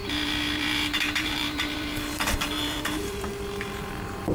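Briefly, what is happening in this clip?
Motors of a prototype concrete 3D printer running as it prints.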